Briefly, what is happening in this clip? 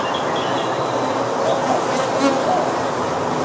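Honey bees buzzing around a hive entrance: a steady background hum.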